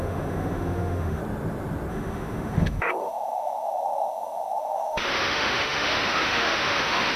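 Analog video-tape static. A rushing hiss over a low hum narrows to a thinner band of hiss about three seconds in. Then a loud burst of white-noise static cuts in and stops abruptly near the end.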